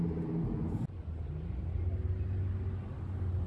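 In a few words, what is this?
car engine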